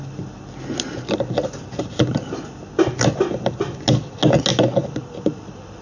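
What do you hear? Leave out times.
Small flat-blade screwdriver picking and scraping at the 40-year-old set resin and copper windings of a Honda CB250N ignition stator: irregular clicks and scrapes of steel on hard resin, with a few louder knocks scattered through.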